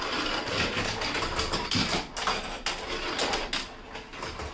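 Marbles rolling and clattering down a 3D-printed magnetic marble-run track, with many quick clicks and knocks as they run through the track pieces.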